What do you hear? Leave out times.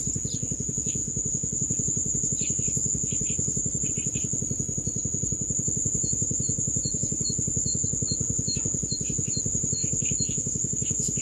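Field insects.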